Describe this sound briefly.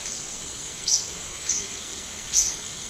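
Forest ambience: a steady high insect drone.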